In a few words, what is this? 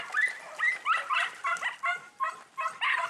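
dog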